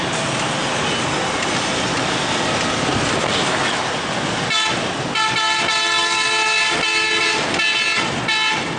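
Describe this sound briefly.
Moving bus heard from inside, with steady engine drone and road noise.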